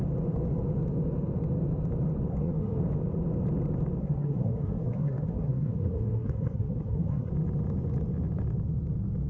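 Wind rumbling on a GoPro's microphone as a road bicycle rolls downhill, with tyre noise on the tarmac; a steady, loud, low rumble. Light clicks come through over the last few seconds.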